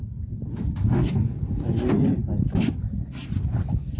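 Hollow knocks and bumps of people stepping and shifting about in small moored boats, several times over a steady low rumble.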